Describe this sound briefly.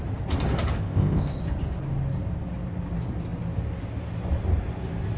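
City bus pulling away from a stop and gathering speed, heard from inside near the front: its drive runs with a low rumble and a faint whine that rises in pitch as it speeds up, over road noise.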